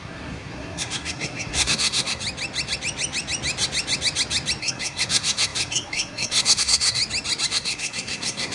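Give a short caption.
Ashy drongo (srigunting kelabu) singing steadily in long runs of rapid, high chirping notes.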